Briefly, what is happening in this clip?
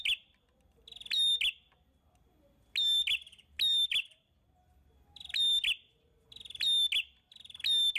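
Ashy tailorbird calling.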